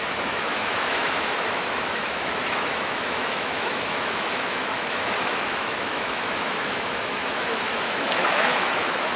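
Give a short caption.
Rhine Falls.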